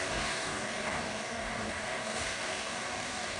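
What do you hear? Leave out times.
Metropolitan Railway No. 1 steam tank locomotive running away along the line, a steady hiss of steam and running noise.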